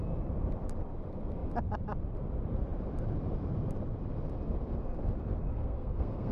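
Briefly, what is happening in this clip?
Wind rushing over the camera microphone with road noise from a small motorbike riding along a paved path.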